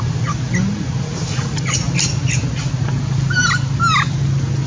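Baby macaque crying in short, high-pitched squeals that bend in pitch, a scatter of them and then two clearer ones near the end, over a steady low hum.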